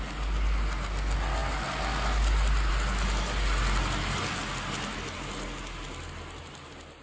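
H0-scale AVE 103 model high-speed train running on sectional track: a steady rumble of its motor and wheels on the rails with a light rattling crackle, which fades away over the last three seconds.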